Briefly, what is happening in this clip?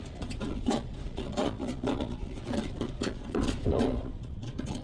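A wooden guitar neck being worked back and forth and pulled out of a vintage Dobro's steel body: irregular scraping and rubbing, with knocks of wood against metal.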